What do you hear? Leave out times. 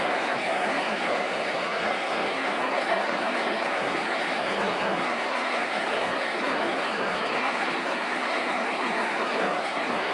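Steady, loud hiss and whir of a continuous potato-chip frying line running, unchanging throughout.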